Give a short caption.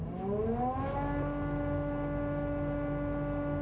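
A steel square and pencil are set down and slid across a glued-up apple-and-walnut cutting-board blank, giving scattered knocks, scrapes and rubs.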